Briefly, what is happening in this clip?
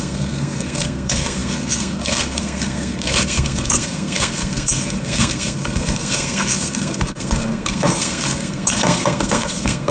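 Naan dough being kneaded by hand in a stainless steel bowl.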